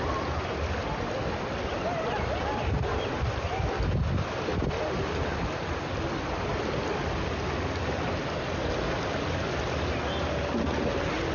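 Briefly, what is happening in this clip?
Steady rush of water running down the water slides and pouring out of the slide exits into the pool, with faint voices of people around the pool.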